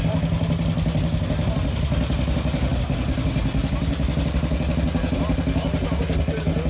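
Vintage motorcycle engines idling, a steady low pulsing run of firing strokes.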